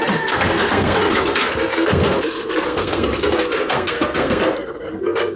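Dry straw nesting material and wire cage rustling and crackling as a hand gropes in the nest for emerald dove chicks, with low soft cooing of emerald doves beneath. The rustling thins out near the end.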